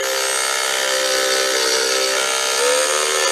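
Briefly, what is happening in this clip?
Electric scroll saw starting up and running with a steady hum while it cuts the waste from around a carved wooden plaque.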